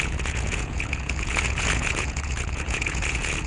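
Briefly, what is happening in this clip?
Wind buffeting a bicycle-mounted camera's microphone while riding, with road rumble and frequent sharp rattling clicks.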